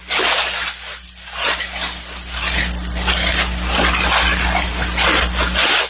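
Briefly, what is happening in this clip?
Thin plastic shopping bag rustling and crinkling in irregular bursts as it is rummaged through.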